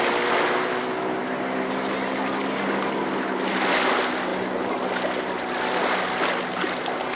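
Speedboat outboard engine running steadily as the boat tows a water-skier away, its drone slowly falling in pitch as it draws off. Wind on the microphone and small waves wash underneath.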